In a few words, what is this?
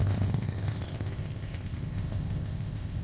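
motorcycle engine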